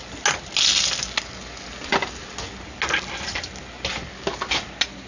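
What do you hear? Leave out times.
Metal spatula scraping and clicking against a frying pan as pieces of fried fish are lifted out, over a low sizzle of hot oil. The clicks and scrapes come irregularly.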